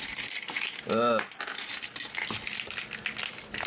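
Jumbled costume jewelry rattling and clinking in a glass jar as fingers rummage through it, with many small sharp clicks of metal and beads against each other and the glass.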